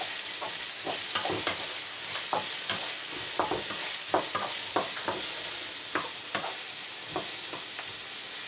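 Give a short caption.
Vegetables sizzling in hot oil in a non-stick frying pan, stir-fried with a wooden spatula that scrapes and knocks against the pan in quick irregular strokes.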